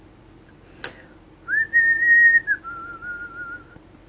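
A sharp click, then a person whistling softly to herself: one held note, then a lower, wavering note.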